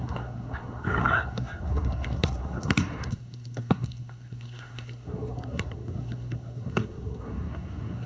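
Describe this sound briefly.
Dog chewing and gnawing, with irregular sharp clicks of teeth over a steady low hum.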